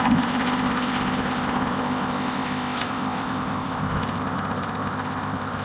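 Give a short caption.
Schweizer 300 helicopter's piston engine and rotor running steadily on the ground.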